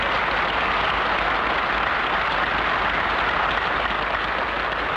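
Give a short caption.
Audience applauding.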